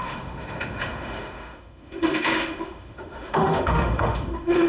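Metal hardware being handled: a sharp clink of nuts and threaded rod at the start, then a few scattered knocks and clunks in the second half.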